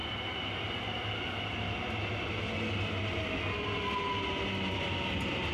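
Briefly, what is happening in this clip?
Alstom X'Trapolis 100 electric suburban train approaching, growing steadily louder.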